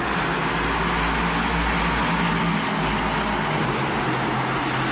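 Car engine running at a steady idle, a low drone whose pitch dips slightly about three and a half seconds in.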